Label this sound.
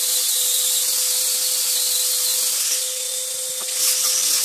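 power tool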